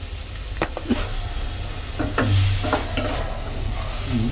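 Vegetables sizzling as they fry in oil in a steel kadhai, stirred with a steel spoon that clinks and scrapes against the pan several times.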